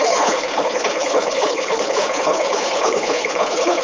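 Electric sewing machine running steadily while stitching, its needle mechanism ticking in a fast, even rhythm.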